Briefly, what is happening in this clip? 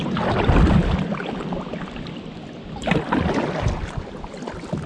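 Kayak being paddled through shallow, weedy water: paddle strokes and splashes.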